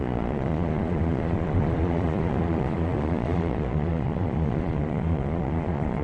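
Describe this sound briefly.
NJ Transit double-deck passenger coaches rolling past close to the platform: a loud, steady rumble of wheels on rail and running gear.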